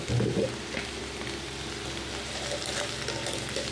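Capsicum, onion and tomato sizzling steadily in a steel kadai, with a fine crackle running through it.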